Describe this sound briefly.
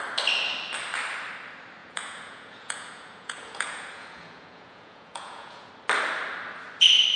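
Table tennis rallies.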